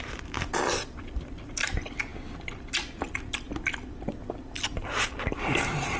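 Close-miked biting and chewing of juicy grapefruit flesh: wet crunches and smacks, with a few sharper bites about a second apart.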